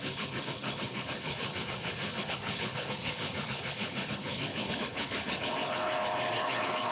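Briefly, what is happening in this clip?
Toy train set running on its track.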